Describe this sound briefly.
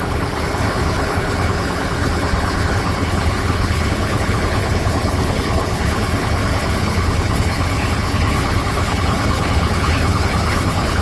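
Steady hum and drone of running shop machinery.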